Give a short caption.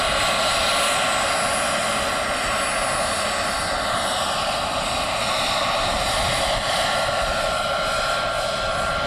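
Giant radio-controlled EC-145 scale helicopter with a model gas turbine, in flight: loud, steady turbine and rotor noise.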